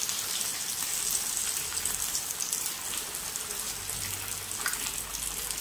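Breaded chicken cutlets deep-frying in hot oil in a pan: a steady, dense crackling sizzle.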